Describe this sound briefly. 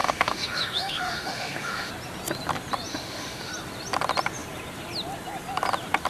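Indian peacock shivering its fanned train.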